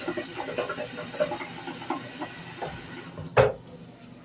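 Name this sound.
tap water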